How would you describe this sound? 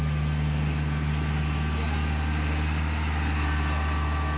Sound effects > Vehicles
A tractor passing by slowly.